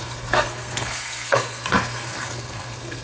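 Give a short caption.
Pork cooking in coconut cream in a skillet, a low sizzle, while a spatula stirs and scrapes the pan with scattered clicks and knocks.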